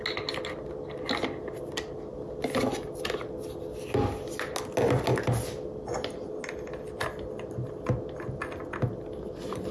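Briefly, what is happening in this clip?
Plastic parts of a hotCHOC spray gun being handled and fitted together: scattered clicks, taps and scrapes of hard plastic.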